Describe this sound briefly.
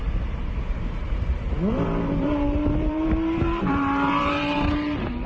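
Lamborghini Aventador's V12 accelerating hard over wind and road noise.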